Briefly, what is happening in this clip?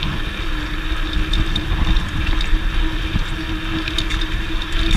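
Bicycle rolling along a concrete sidewalk: steady tyre and wind noise, broken by thumps and rattles as the wheels cross joints and cracks.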